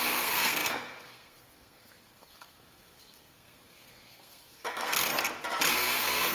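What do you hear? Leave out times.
Brother FD4-B277 three-needle coverstitch industrial sewing machine stitching in two runs.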